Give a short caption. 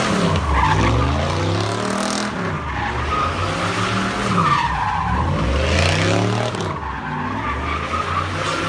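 Car doing a burnout, its tires squealing continuously while the engine revs rise and fall in repeated waves.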